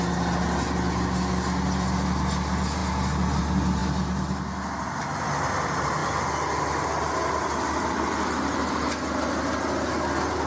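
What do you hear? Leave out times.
Heavy diesel trucks passing on a road.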